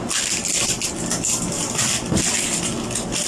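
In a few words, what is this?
packaging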